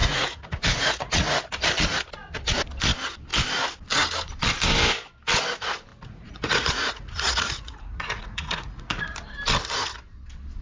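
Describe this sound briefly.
Cordless power driver spinning out engine cover bolts in many short bursts, one after another.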